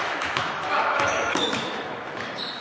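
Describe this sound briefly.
Gym noise during a youth basketball game: a basketball bouncing on a hardwood floor over a steady din of crowd and player voices, with a few brief high squeaks.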